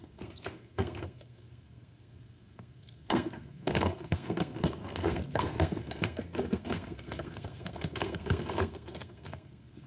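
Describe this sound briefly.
Rapid clicking and clattering of paintbrushes being handled and dropped into a plastic storage bin. It comes in two busy spells with a sparser stretch of odd clicks between.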